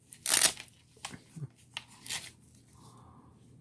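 Velcro fastener on a fabric wrist strap being pulled apart and handled: one short rip about half a second in, then a few softer rustles and rips.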